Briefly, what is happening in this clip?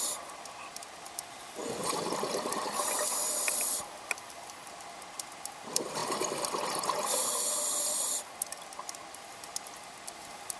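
A scuba diver breathing through a regulator underwater.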